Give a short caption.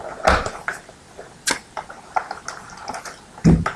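Hands opening a sealed cardboard trading-card box and the foil-wrapped pack inside: irregular crinkling and rustling of wrapper and cardboard, with scattered sharper crackles and clicks.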